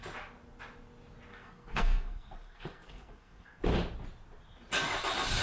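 Two heavy car-door slams about two seconds apart, then a steady mechanical rumble with a hiss that starts about four and a half seconds in and carries on.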